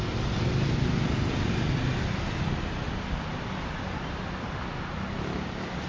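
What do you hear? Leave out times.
Street traffic.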